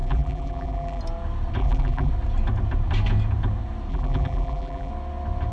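Mini excavator working, heard from inside the cab: the engine runs steadily under the whine of the hydraulics, with scattered knocks and rattles from the machine, the loudest about two and a half seconds in. A second whine joins in past the middle as the boom moves.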